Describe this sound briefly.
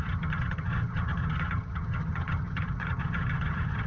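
Luscombe light airplane's engine and propeller running steadily as the plane taxis across a grass runway.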